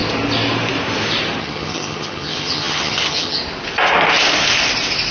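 Birds chirping faintly in the trees over a steady outdoor background hum, with a sudden loud noisy rush about three and a half seconds in that fades over a second or so.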